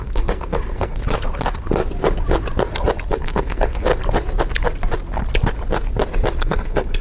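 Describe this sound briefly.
Close-miked mouth sounds of a person eating: crisp crunches from biting fried eggplant slices, with chewing and many small wet clicks.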